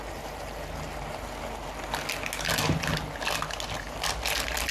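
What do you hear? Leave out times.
A steady low hum.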